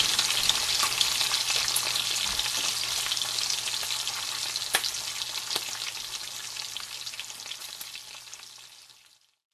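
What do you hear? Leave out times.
Dense crackling hiss with scattered sharp clicks over a low steady hum.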